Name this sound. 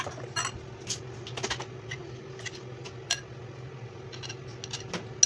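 cutlery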